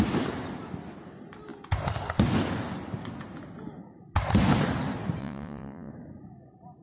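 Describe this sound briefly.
Aerial firework shells bursting.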